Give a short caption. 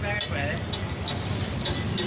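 Egg frying around burger buns on a flat iron griddle, a steady sizzle, with several sharp clicks of a metal spatula against the griddle.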